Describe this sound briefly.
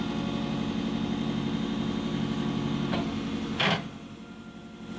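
JCB 3CX backhoe loader's diesel engine running steadily while the backhoe arm is worked on its hydraulics.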